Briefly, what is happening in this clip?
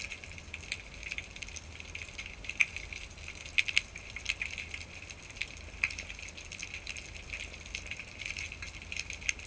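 Underwater ambience picked up by a GoPro camera beneath the sea: a steady crackling with many scattered sharp clicks over a low rumble.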